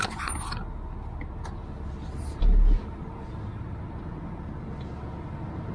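Low, steady rumble of a car driving across a grass field, heard from inside the cabin. A few clicks of the camera being handled come right at the start, and one short, heavy low thump falls a little before the midpoint.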